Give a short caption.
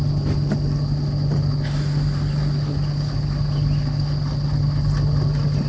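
Electric trolling motor humming steadily at a constant speed.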